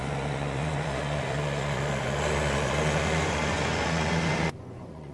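Diesel tractor engine running steadily at close range, a constant low engine note under a broad mechanical clatter. It starts abruptly about a quarter of half a second in and cuts off abruptly near the end, leaving a fainter steady low hum.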